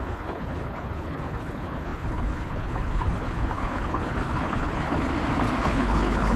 Berlin Wall of Sound, bridge over Teltowkanal at traffic light 080909